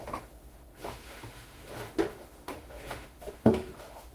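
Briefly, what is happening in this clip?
Dishes being washed by hand in a kitchen sink: plates and cutlery clinking and knocking against each other, with water running from the tap in a few short spells.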